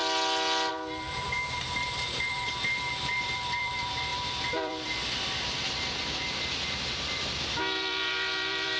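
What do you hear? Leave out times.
VIA Rail passenger train led by EMD F40PH-2 diesel locomotives running past: a steady low diesel rumble and wheels on the rails. Over it the locomotive's air horn sounds four blasts, long, long, short, long, the level-crossing signal, with the last blast the longest.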